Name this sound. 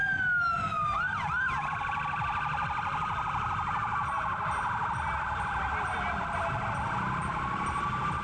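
siren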